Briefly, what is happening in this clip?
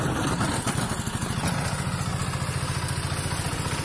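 Single-cylinder diesel engine of a Rusich T-12 12 hp mini tractor running steadily with a rapid, even firing beat while it plows snow.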